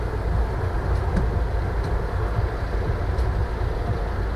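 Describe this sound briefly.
Small narrow-gauge field railway locomotive and tipper wagon running slowly on the 800 mm track: a low, steady rumble.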